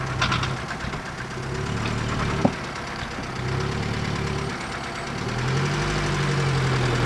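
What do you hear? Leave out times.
FSC Żuk A11 van's engine running as the van drives and manoeuvres, its pitch rising and falling with the throttle.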